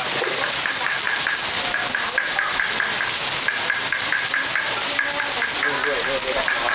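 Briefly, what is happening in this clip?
Steady rain hiss.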